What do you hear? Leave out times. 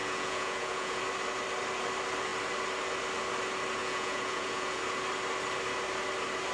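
Citizen L20 Type VII Swiss-type CNC lathe running a program dry, without coolant: the spindle and drive motors whir steadily with several steady whine tones.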